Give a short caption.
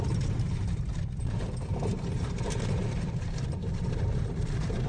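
Car driving along a rough dirt road, heard from inside the cabin: a steady low engine and tyre rumble with light rattling.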